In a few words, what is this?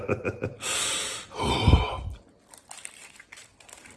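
chewing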